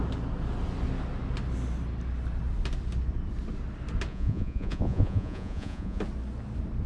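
Steady low hum of a Princess F70 motor yacht's engines and thrusters during slow manoeuvring, with several sharp clicks scattered through.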